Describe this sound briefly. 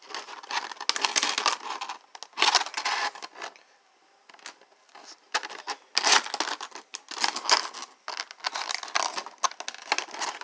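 Clear plastic packaging and a thin plastic bag being handled and crinkled in irregular bursts.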